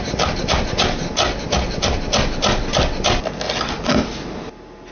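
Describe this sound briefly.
Chef's knife chopping a red chili on a wooden cutting board.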